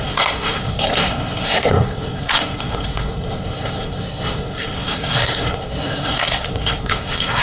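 Scattered small clicks, smacks and rustles of a smoked mackerel being picked apart by hand and eaten, the sharpest click about two and a half seconds in.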